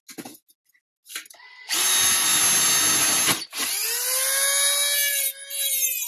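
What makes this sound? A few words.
drill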